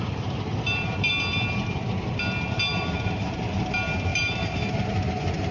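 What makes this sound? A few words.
steam locomotive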